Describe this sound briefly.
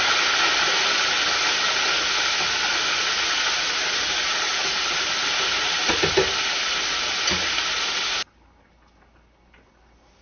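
Battered portobello mushrooms deep-frying in hot oil in an electric deep fryer, with a loud, steady sizzle.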